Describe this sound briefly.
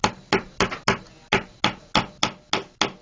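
Claw hammer tapping lightly and quickly at the corner of a wooden canvas stretcher frame.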